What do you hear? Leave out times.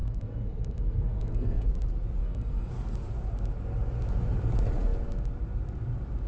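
Steady low rumble of a car's engine and tyres, heard from inside the cabin while driving on a highway.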